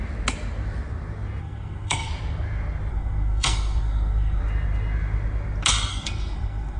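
Wall light switches flipped one after another: four sharp clicks spread over about six seconds, over a low steady hum.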